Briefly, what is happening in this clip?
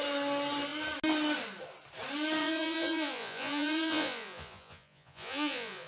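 Hand-held stick blender puréeing cooked apples and banana in a plastic jug: several bursts of motor whine of differing length, the pitch rising as each starts and falling as it stops.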